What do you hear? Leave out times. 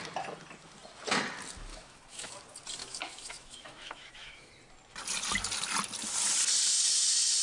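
Afghan cauldron (pressure pot) venting steam through its lid valve.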